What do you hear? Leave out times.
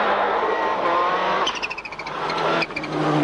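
Rally car engine sound revving up and dropping back again and again, like a car accelerating hard through its gears, with short lifts between the runs.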